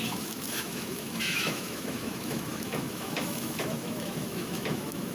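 Crisps deep-frying in a large iron wok over a steady low rumble, with short scrapes and clinks of a metal skimmer against the wok as the batch is stirred and scooped out.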